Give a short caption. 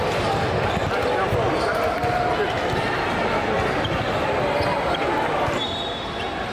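Basketballs being dribbled on a hardwood gym floor amid the chatter of players and spectators, echoing in a large hall, with short high squeaks now and then.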